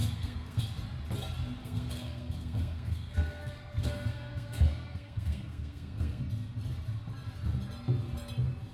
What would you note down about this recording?
Temple festival festivals, Fireworks sound, traffic sound, Binaural recordings, Sony PCM D100+ Soundman OKM II